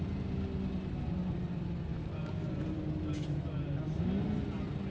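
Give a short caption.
Leyland National Mark 1 bus's turbocharged Leyland 510 six-cylinder diesel, heard from inside the saloon while the bus is driving.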